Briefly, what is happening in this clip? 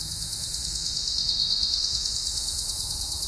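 A high-pitched, insect-like buzzing hiss with a fast flutter, used as a sound-design drone.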